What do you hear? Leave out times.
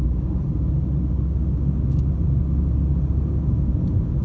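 Steady low rumble of a moving car, tyre and engine noise heard from inside the cabin.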